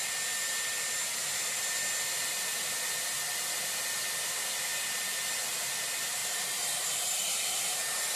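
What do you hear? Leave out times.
Dyson Airwrap with its round brush attachment blowing air through a section of hair.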